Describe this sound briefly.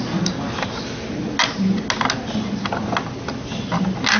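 Irregular sharp clicks and taps of a toy remote-control car's plastic parts being handled and screwed together during assembly.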